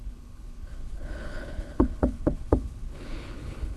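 Four quick knocks on a bedroom door, evenly spaced about a quarter second apart, about two seconds in.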